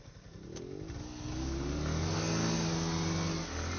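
Motorcycle engine revved hard, rising in pitch about half a second in and then held at high revs with a brief dip near the end, as the rider tries to drive the bike out of deep mud where it is stuck.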